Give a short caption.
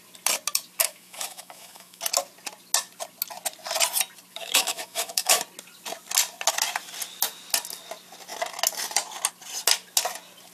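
Scissors cutting through a thin aluminium drink can.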